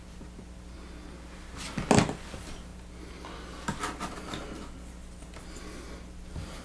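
Small epoxy tubes and a mixing stick being handled and set down on a wooden workbench: one sharp knock about two seconds in, a cluster of lighter clicks and rustles around four seconds in, and a couple of soft taps near the end. A steady low hum runs underneath.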